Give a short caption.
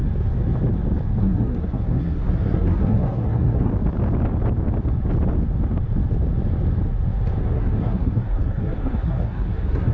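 Wind buffeting the microphone of a camera riding on a moving road bike: a steady, loud low rumble.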